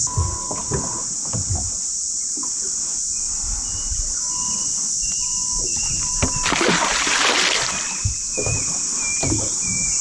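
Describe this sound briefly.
Steady high-pitched chorus of insects.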